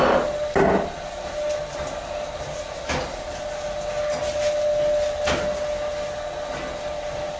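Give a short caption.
Meat cleaver chopping through roast lamb and bone onto a wooden cutting board.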